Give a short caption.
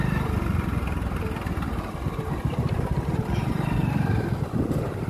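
Motorcycle engine running while riding along.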